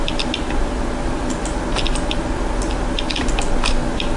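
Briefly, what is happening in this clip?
Irregular clicks of a computer mouse and keyboard, many short taps in small clusters, over a faint steady hum.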